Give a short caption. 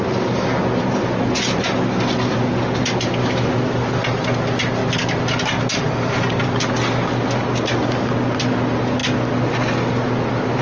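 Light clicks and taps of HO-scale model freight cars being handled and set on the rails.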